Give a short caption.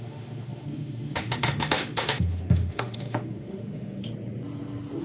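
Kitchen food-prep sounds: a knife sawing through a loaf of bread.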